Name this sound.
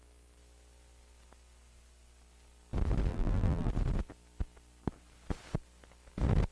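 film soundtrack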